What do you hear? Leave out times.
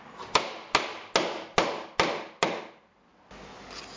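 A hammer striking wood.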